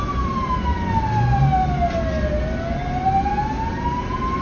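Police car siren wailing: one slow fall in pitch over about two and a half seconds, then a slow rise back up.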